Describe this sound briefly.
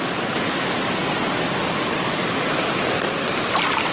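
River water running steadily around a wading angler's legs.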